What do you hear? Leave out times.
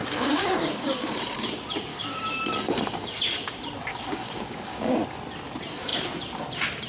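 Outdoor ambience of birds calling.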